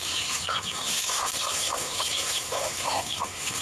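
A brood of chicks peeping in many short, high, falling notes, with a mother hen's soft, lower clucks now and then.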